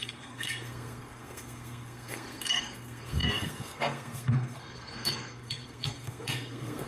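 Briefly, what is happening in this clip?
Small metal parts clinking and clicking as a knife sharpener is put together by hand: an Allen wrench, screws and fittings knocking against the sharpener's parts. About a dozen short, sharp clinks come irregularly.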